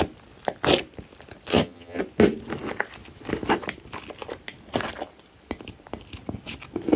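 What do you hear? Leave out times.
Glossy slime being squished and kneaded by hand: irregular sticky clicks and crackling pops in clusters, with short pauses between.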